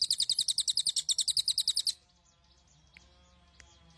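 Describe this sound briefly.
Crested jay (cililin) giving loud, fast rattling calls.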